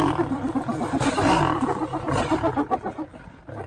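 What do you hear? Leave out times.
Lions growling and snarling at hyenas.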